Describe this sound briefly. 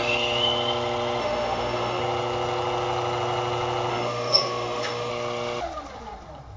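Small bench lathe running with a steady motor whine while a carbide tool turns a brass rod.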